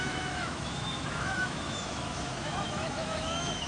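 Amusement-park crowd ambience: scattered distant voices and brief calls over a steady low rumble.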